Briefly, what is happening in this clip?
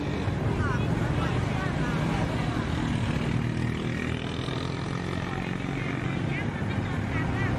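Busy street-market ambience: people talking all around and motor vehicle engines running close by, their pitch rising and falling as they move.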